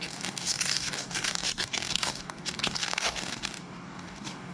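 Foil wrapper of a 2012 Topps football card pack crinkling and tearing as it is ripped open by hand. Dense crackling that stops about three and a half seconds in.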